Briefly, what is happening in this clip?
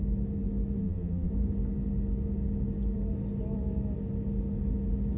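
Cabin noise of an Airbus A321neo taxiing, heard from a window seat.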